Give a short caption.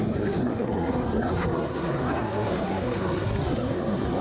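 Steady wind noise buffeting the microphone of a phone carried on a moving vehicle, with a low rumble of vehicle and road noise underneath.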